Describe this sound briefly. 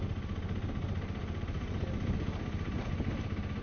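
Steady low rumble of a heavy vehicle's diesel engine running.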